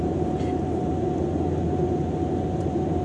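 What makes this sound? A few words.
turboprop aircraft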